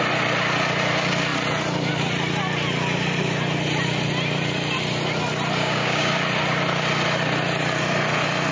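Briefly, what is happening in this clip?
A steady low engine drone under the chatter of a crowd of people.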